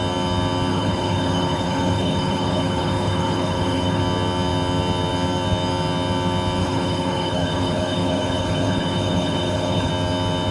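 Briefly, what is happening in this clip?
Panasonic split-system air conditioner running with a steady, noisy hum: many even whining tones over a low drone, unchanging throughout.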